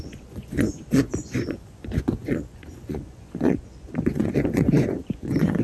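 Bamboo rat moving about in its dug-open burrow: faint, irregular scuffling and scraping against soil and roots, with small clicks.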